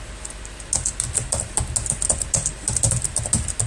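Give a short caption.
Computer keyboard typing.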